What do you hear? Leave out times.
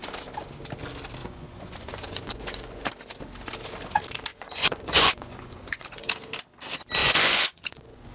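Workshop handling noises under a car: scattered metal clinks, knocks and scrapes of tools and parts.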